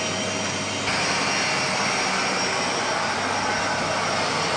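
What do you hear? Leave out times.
Vacuum cleaner running steadily as its floor head is pushed over a rug.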